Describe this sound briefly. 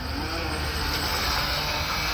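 Twin Roxxy brushless outrunner motors driving TFL water jets on an RC model boat, whining as the throttle is opened and closed: the pitch climbs, holds and drops again about half a dozen times.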